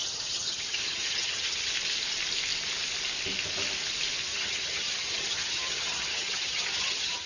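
Shell-on prawns sizzling and crackling as they fry in hot oil in a frying pan, with a few faint knocks about three and a half seconds in. The sizzle cuts off abruptly near the end.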